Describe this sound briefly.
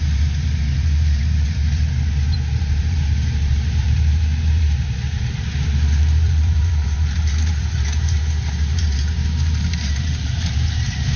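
Versatile 260 tractor's diesel engine running steadily under load while pulling a 16-row corn planter.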